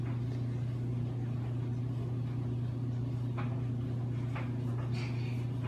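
Steady low hum with a few faint soft pats of hands on bread dough on a wooden table, about three and a half, four and a half and five seconds in.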